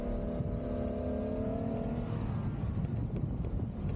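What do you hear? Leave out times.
A 4x4's engine working hard while driving over sand dunes.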